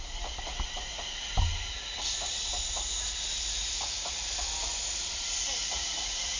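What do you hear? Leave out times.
A loud, steady air hiss from a Class 390 Pendolino electric train standing at the platform.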